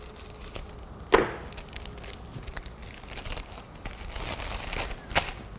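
Plastic freezer bag crinkling as it is cut with scissors and wrapped around a flower pot, with a sharp click about a second in and another near the end.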